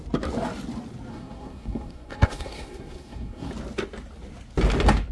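Plastic wrap and cardboard packaging rustling as a coffee machine is handled in its box, with a sharp click about two seconds in and a louder spell of rustling about four and a half seconds in.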